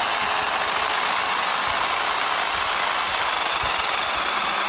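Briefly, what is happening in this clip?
Battery-powered mini pruning chainsaw cutting through a dead log.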